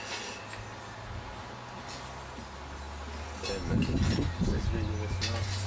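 Crockery clinking now and then on a café table, with indistinct voices talking in the second half over a steady low hum.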